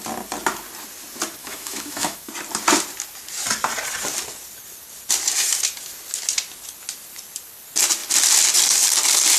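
Hands handling a cardboard shoebox and rustling the tissue paper inside it, with scattered crinkles and light taps. The crinkling turns denser and louder about two-thirds of the way through as the paper is pulled back.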